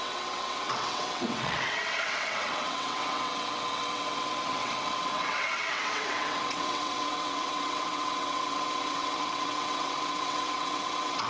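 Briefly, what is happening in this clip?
Okuma LC20 CNC lathe running with a steady machine whine of several held tones.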